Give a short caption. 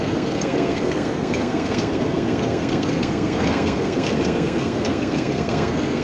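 R179 subway train running at speed, heard from inside the car.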